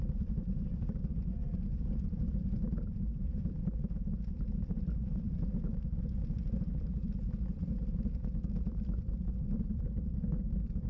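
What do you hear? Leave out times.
Bicycle tyres rolling over cobblestones, heard through a camera mounted on the bike: a loud, steady low rumble with dense fine rattling as the stones shake the bike and mount.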